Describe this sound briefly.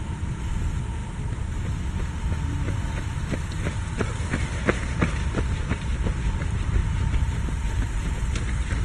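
Outdoor ambience with a steady low rumble.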